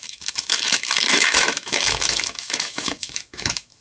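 Foil wrapper of a Pokémon TCG Unbroken Bonds booster pack crinkling and tearing as hands pull it open, densest in the first two seconds and thinning out near the end.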